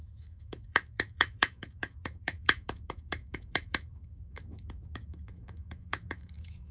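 A wooden-block rubber stamp dabbed again and again onto an ink pad to ink it: a quick run of sharp taps, about five a second, for a few seconds, then a few scattered taps.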